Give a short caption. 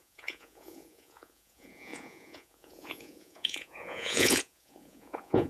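Chewing a chicken shawarma wrap, close to the microphone, with small wet mouth sounds.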